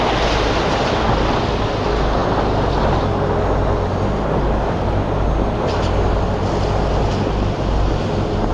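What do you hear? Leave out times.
Steady low rumble of an SUV driving on a snowy trail, engine and tyre noise together, with wind noise on the microphone.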